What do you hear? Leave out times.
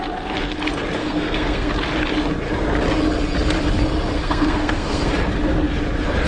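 Mountain bike rolling along a dirt trail: knobby tyres on the ground, with a steady hum, a heavy low rumble and scattered knocks and rattles from the bike.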